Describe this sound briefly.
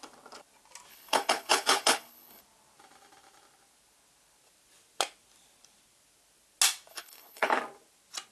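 Hand-tool and plastic-housing handling during a teardown: a series of sharp clicks, rattles and snaps as an iFixit driver kit is opened, a screwdriver works the single screw out of the bottom of a small plastic network unit, and the plastic case is pried apart.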